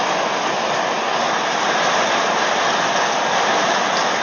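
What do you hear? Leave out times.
Heavy rain from a thunderstorm falling steadily, an even hiss that swells and eases slightly over time.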